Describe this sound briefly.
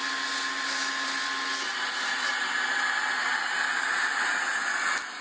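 A motor-driven fan whirring steadily with a constant hum.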